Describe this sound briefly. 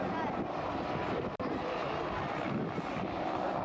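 Westland Wasp HAS1 helicopter flying a display, its turboshaft engine and rotor running steadily overhead.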